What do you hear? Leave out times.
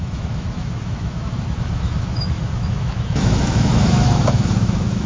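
Road traffic on a flooded street: motorbike and auto-rickshaw engines running with a steady low rumble.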